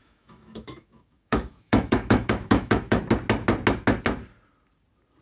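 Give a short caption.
Hammer tapping a dented brass blowtorch chimney against a metal table leg used as an anvil, knocking the dents out.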